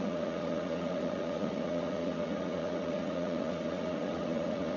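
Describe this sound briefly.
Steady hum and hiss with one constant mid-pitched tone.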